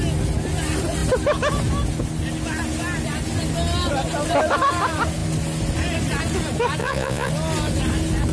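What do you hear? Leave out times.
Outrigger boat's motor running steadily at one pitch, with water rushing and splashing past the hull, and voices shouting and laughing in short bursts now and then.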